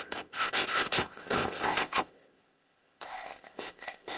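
Scissors snipping through paper around the edge of a card tag: a run of quick snips with paper rustling as it is handled, broken by about a second of silence near the middle.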